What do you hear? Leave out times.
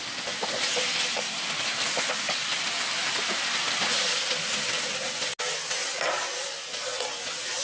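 Boneless chicken pieces in buffalo sauce sizzling in a nonstick frying pan over a gas flame as they are tossed and stirred, with a steady hiss and occasional sharp knocks and scrapes of the pan.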